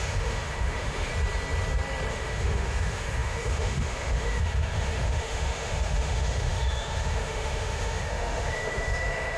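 Wind buffeting the microphone in an uneven low rumble, with a thin steady high whine and fainter wavering whines from the small electric motors of radio-controlled construction models: an excavator loading a dump truck.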